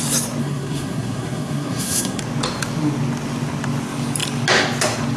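Light clicks and clinks of metal tongs and chopsticks against bowls and the pot, a few scattered strokes with the sharpest near the end, over a steady low hum.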